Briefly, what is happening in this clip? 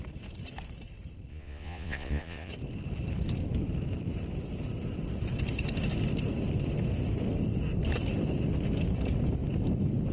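Downhill mountain bike running over a dirt trail, with wind rushing over the microphone and the tyres and frame rattling.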